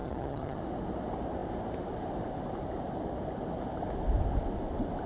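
Fast river current rushing steadily, with a brief low bump about four seconds in.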